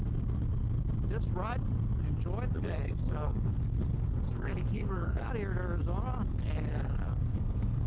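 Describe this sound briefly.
Harley-Davidson Dyna Street Bob's Twin Cam 103 V-twin running at a steady cruise at highway speed, a constant low drone mixed with wind rush. A man's voice talks over it for much of the time.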